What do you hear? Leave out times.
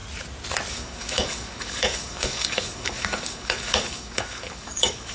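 Metal wire potato masher working through boiled potatoes in a glass bowl, its head knocking and clinking against the glass in about a dozen sharp, irregular strikes.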